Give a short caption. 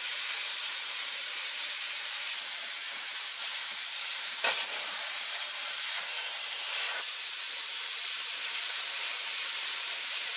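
Plasma cutter cutting through rusted sheet steel: a steady, unbroken hiss of the arc and air jet, with a few faint crackles.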